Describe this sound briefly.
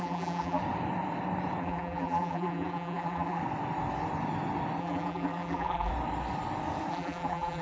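A steady background hum with several held tones, likely ventilation or air conditioning.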